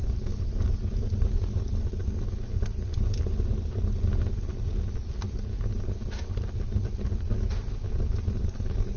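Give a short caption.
A wood fire of dry branches burning: a steady deep rumble of flames with scattered sharp crackles and pops throughout.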